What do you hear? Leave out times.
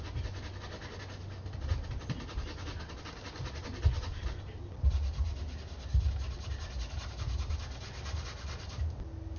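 Oil-paint brush rubbing and scrubbing across canvas in repeated strokes, with a few soft low knocks among them.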